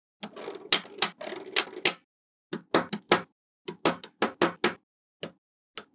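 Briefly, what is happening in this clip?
Small magnet balls clicking and snapping together as blocks of them are pressed into place, sharp clicks in quick clusters with stretches of softer rattling.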